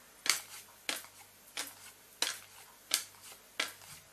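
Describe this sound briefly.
Playing cards dropping one at a time onto a table, each landing with a light, sharp slap.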